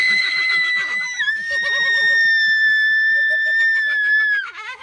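A teenage girl's long, high-pitched scream of fright, held for about five seconds, dropping slightly in pitch about one and a half seconds in and breaking off near the end, with laughter from others underneath.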